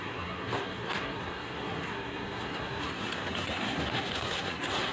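Steady hiss of an electric fan, with the rustle of a cotton T-shirt being folded and plastic packaging being handled: a couple of sharp crinkles about a second in and a run of crinkling in the last second and a half.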